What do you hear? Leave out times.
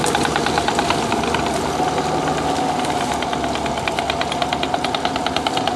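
A 1945 Studebaker M29 Weasel with its six-cylinder Studebaker Champion engine, running with a steady engine note and a rapid, even clatter.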